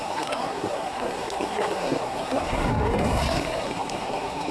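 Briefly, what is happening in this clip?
Shallow, rocky river flowing steadily in a riffle around a wader's legs, a constant rush of water.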